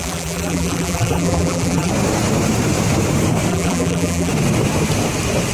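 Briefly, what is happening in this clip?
Steady rain falling.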